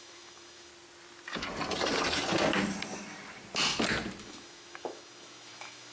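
Something in a storage closet is slid and pushed shut: a rubbing slide lasting about a second and a half, then a sharp knock and a weaker second knock.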